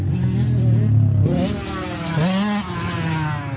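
Yamaha Raptor 700 sport quad's single-cylinder four-stroke engine idling, then revving up about a second in as the quad pulls away, its pitch rising and then falling off near the end.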